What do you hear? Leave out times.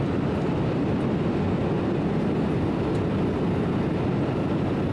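Steady cabin noise of a Boeing 787 airliner in flight: an even, loud rushing hum with a faint high steady whine running through it.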